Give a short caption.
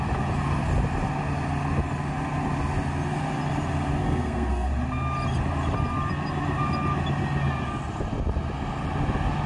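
Shantui crawler bulldozer's diesel engine running under load as it pushes mud, its pitch shifting a few times.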